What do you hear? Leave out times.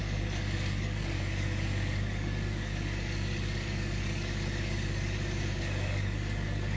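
Massey Ferguson GC1725 compact tractor's diesel engine running steadily at a constant speed.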